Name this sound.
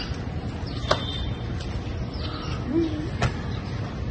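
football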